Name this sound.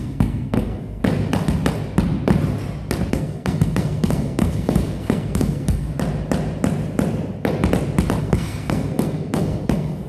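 rubber mallet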